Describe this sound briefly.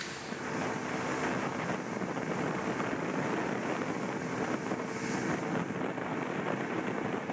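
Mercury 125 outboard motor running steadily at speed while towing a tube, under the rush of the wake and heavy wind buffeting the microphone.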